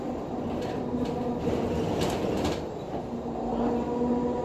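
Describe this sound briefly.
Inside a 2014 Nova Bus LFS hybrid transit bus under way: the Cummins ISL9 diesel and Allison EP40 hybrid drive run with a steady hum and whine over road rumble.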